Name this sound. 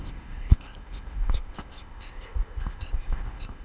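birds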